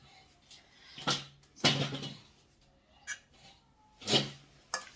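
Several separate knocks and clatters of kitchen things being handled and set down on a worktop. The loudest come about two seconds in, as a short cluster, and again just past four seconds.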